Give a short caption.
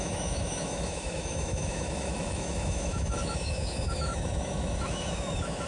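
Electric drive motor and gears of a 1/10-scale RC crawler whining as it crawls.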